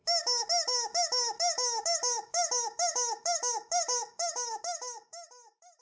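Yellow rubber chicken toy squeezed over and over, giving a quick run of short squeaks, about three or four a second, each rising then falling in pitch. They grow fainter and sparser near the end, then stop.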